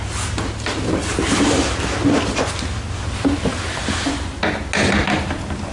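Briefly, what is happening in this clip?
Irregular clicks, knocks and small clatters of a hand tool working screws loose from a car's rear bumper.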